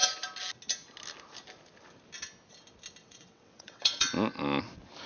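Ratchet and socket extension working the exhaust header flange bolts on a Yamaha YFZ450R engine: quick runs of metallic clicks and clinks in short spells, with a short louder sound about four seconds in.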